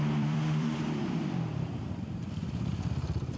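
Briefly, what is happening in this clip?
Several sport quad engines revving and accelerating hard as they drag race up a sand hill, the pitch climbing again and again through the gears.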